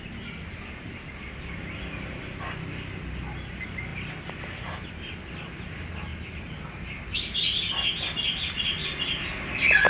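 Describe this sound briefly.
Birds chirping over a low steady background.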